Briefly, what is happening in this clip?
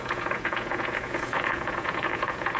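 Anchovy-kelp broth boiling hard in an enamelled pot, a dense crackling bubble.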